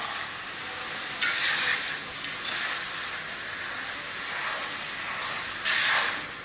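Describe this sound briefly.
Laser tube-cutting machine cutting a rectangular steel tube.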